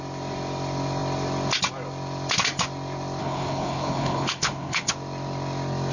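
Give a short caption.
Pneumatic nail gun firing nails into thin wooden lath strips: about fifteen sharp shots in quick pairs and threes with pauses between, over a steady low hum.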